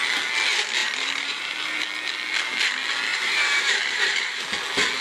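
Magic Bullet blender motor running steadily with a harsh, rattling grind as it churns a thick avocado mix for guacamole: a bad noise.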